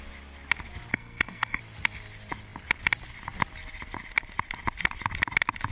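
Mountain bike rattling and clattering as it rides down a rough dirt trail: irregular sharp clicks and knocks from the jolting bike over a steady low rumble.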